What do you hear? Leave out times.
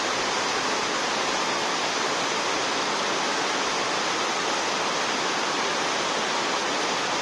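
Rain falling steadily on a corrugated sheet roof and the open tracks, an even, unbroken rush.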